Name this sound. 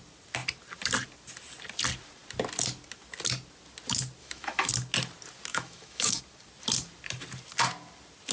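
slime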